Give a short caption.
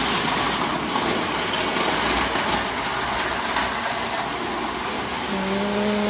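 O-scale tin toy train running on the layout track, a steady running rattle and rumble.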